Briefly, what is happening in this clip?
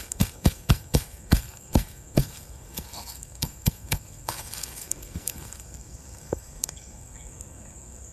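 Burning tinder bundle and dry leaves crackling.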